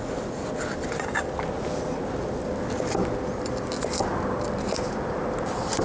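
Chef's knife slicing and dicing a poblano pepper on a wooden cutting board: sharp, irregular taps of the blade against the board, a couple of light ones at first and more frequent, louder ones in the second half.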